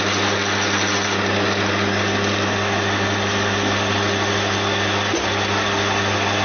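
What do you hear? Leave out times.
Metal lathe running with a steady hum while an annular cutter in the tailstock cuts into a 1020 steel workpiece.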